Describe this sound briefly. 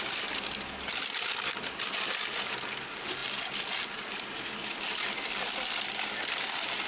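Paper burger wrapper crinkling and rustling in a steady run of irregular crackles as it is unwrapped by hand.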